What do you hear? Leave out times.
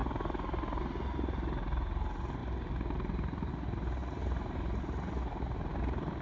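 Bell V-280 Valor tiltrotor flying low and slow in helicopter mode, its two proprotors and turboshaft engines making a loud, steady rotor drone with an even low pulsing of the blades.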